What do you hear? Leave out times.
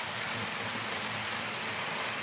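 H0-scale model trains running on the layout's track.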